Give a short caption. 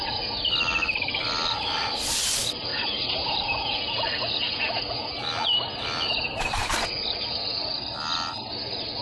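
Savanna wildlife ambience: a steady bed of insects and birds, with a few short pitched animal calls. Several quick falling bird whistles and a few sharp clicks come through.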